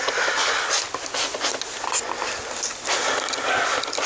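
Cats clambering through a carpeted cat tree: faint scattered rustling with light taps and scrapes at irregular intervals.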